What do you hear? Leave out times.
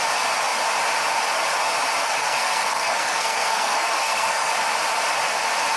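Handheld wood router's brushed universal motor running steadily at full speed with no cut, a loud even rush of fan air with a steady high whine, measuring about 95 and a half dBA at close range.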